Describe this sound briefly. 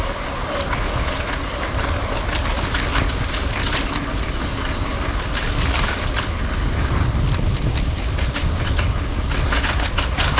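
A mountain bike riding along a city street: a steady low rumble of tyres and wind on the microphone, with frequent clicks and knocks as the bike rattles over cracked, patched asphalt.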